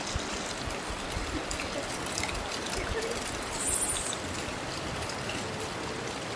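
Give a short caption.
Hot spring water trickling and flowing steadily over rocks.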